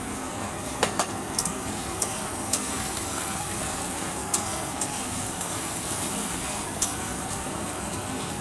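Chopped onions and vegetables sizzling as they fry in oil in a metal kadai, with a spatula stirring them and clicking sharply against the pan about eight times.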